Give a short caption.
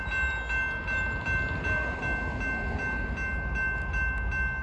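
A train rolls by with a steady low rumble and a sustained high whine.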